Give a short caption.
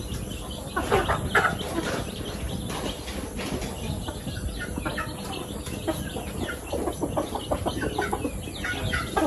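A flock of chickens clucking now and then as they feed, with short calls scattered irregularly through it.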